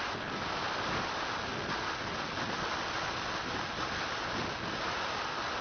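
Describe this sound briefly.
Wind rushing over the onboard camera of a Bixler 3 electric RC glider in flight, a steady loud noise.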